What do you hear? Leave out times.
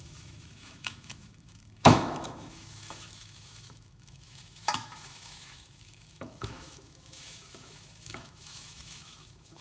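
Cleaver chopping a cooked chicken into pieces on a thick round wooden chopping block.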